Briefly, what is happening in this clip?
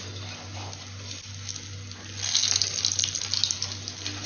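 Food sizzling in hot oil in a black iron wok while metal tongs turn the pieces, clinking and scraping against the pan.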